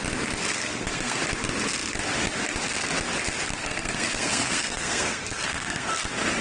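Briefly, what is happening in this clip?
Aerial fireworks being set off close by, shot after shot: a rapid, unbroken run of bangs, pops and crackling bursts.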